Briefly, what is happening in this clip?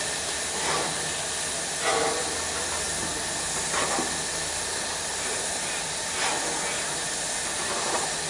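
Steam locomotive at rest, steam hissing steadily, with short sharp knocks now and then.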